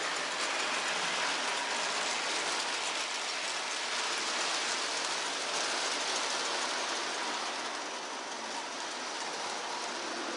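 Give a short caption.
Lionel model trains running on the layout's track: a steady mechanical running noise of their motors and wheels on the rails.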